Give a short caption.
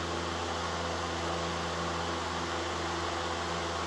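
TPI F-18-TE 18-inch high-velocity fan, with a sleeve-bearing motor, running steadily with a motor hum and rushing air.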